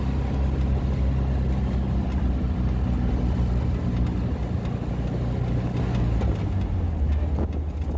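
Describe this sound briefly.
Car engine running while driving along at speed in an open-top car.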